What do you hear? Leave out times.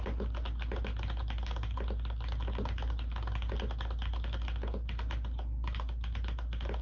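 Steady two-handed typing on a Cherry MX Board 2.0S mechanical keyboard with Cherry MX Red linear switches.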